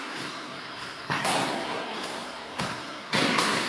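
Squash ball being hit by the racket and striking the court walls and floor: a series of sharp knocks, each with a short echo off the walls.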